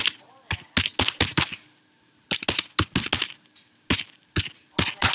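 Typing on a computer keyboard: short runs of quick keystroke clicks with brief pauses between them.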